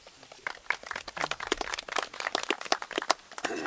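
Light, scattered applause from a small group of listeners: separate claps rather than a dense roar, dying away near the end.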